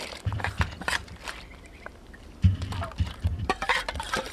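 Mung beans tipped from a metal bowl splash into a large aluminium pot of boiling liquid. Irregular clinks and knocks of the bowl against the pot come with a few dull thuds.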